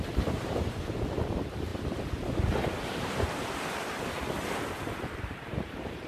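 Heavy surf breaking and washing over a rocky shore, with strong wind buffeting the phone's microphone in uneven gusts; the rushing hiss of the surf swells in the middle.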